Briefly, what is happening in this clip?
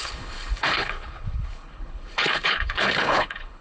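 Small fishing gear being handled and set down on rock, giving a few short clinks and rattles.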